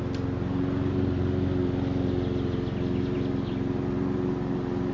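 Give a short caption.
Old Hecht walk-behind lawn mower running steadily with a constant engine hum.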